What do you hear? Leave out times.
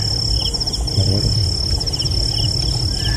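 Insects chirping.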